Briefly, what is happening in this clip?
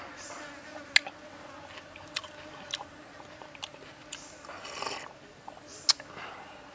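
Close-up chewing and crunching of fried frog, with many sharp, irregular clicks and smacks, over a steady low buzzing drone.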